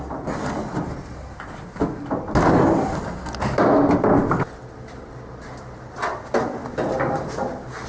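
Knocks and clatter of hard objects being handled, with one loud bang about two and a half seconds in, a few sharper knocks over the next two seconds, and quieter rattling near the end.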